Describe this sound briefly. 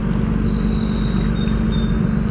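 Steady low engine drone, an unbroken hum that neither rises nor falls.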